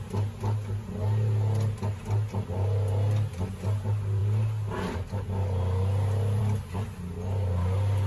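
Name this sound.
truck engine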